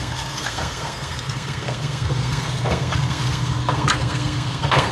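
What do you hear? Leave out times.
Genius Blizzard 500 sliding gate operator running, its motor humming steadily as it drives the gate along the toothed rack, with scattered clicks and knocks from the rack and gate hardware. The hum grows louder.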